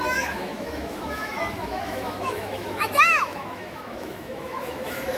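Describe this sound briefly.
Young children's voices chattering and calling out in a large indoor hall.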